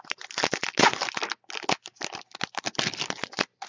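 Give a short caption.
Foil wrapper of an Upper Deck Trilogy hockey card pack crinkling and tearing as it is opened.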